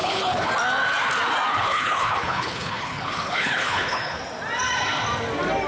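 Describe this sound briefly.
Sounds of a girls' basketball game in a school gym: a ball bouncing on the hardwood and voices of players, coaches and spectators shouting and talking throughout.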